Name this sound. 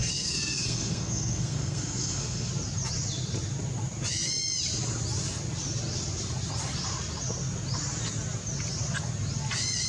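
monkey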